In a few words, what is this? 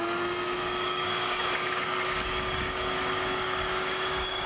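hand mixer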